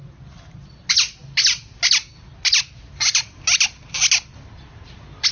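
Otter chirping: a string of short, high-pitched squeaky calls, each falling steeply in pitch. Seven come in quick succession, then after a short pause two more near the end.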